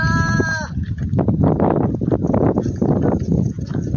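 A goat bleating once, a steady call of just under a second at the start, over a loud low rumble, with scattered crackling afterwards.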